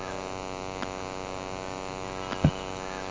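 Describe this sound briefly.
Steady electrical mains hum under faint, scattered clicks of steel gears and shafts being handled in an aluminium motorcycle crankcase.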